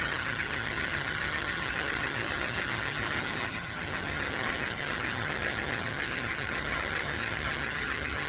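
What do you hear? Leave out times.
Band sawmill running steadily without cutting, its motor and free-running blade making an even drone, with irregular low thumps underneath.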